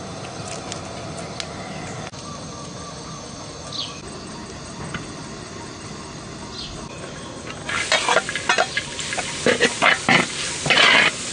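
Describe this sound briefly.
Food frying in a pan: a steady sizzling hiss with scattered small pops.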